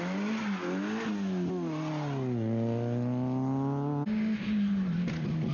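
Citroën Saxo rally car's engine accelerating hard away from a corner, its pitch climbing and dropping back at three gear changes. About four seconds in, it cuts abruptly to a Renault Clio rally car's engine running at steadier, lower revs as it approaches.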